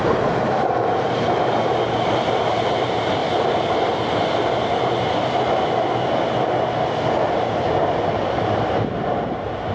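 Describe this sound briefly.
Guangzhou Metro Line 21 express train passing at speed.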